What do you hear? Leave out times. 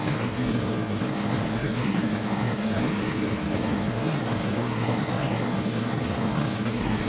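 Machinery inside the deck of the Silver Spade, a Bucyrus-Erie 1850-B stripping shovel, running: a loud, steady mechanical noise with a low hum underneath.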